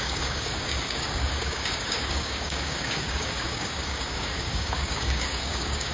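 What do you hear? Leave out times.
Steady rain falling on wet pavement and foliage, an even hiss with scattered sharp drops ticking through it.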